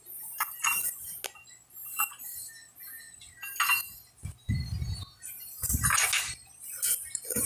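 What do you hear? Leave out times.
Chrome plates on a plate-loaded dumbbell clinking against each other as it is curled.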